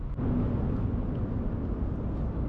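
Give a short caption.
City street ambience: a steady low rumble of traffic.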